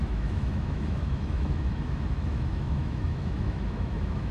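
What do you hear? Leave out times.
Empty open freight wagons rolling past on the rails: a steady low rumble and clatter of steel wheels.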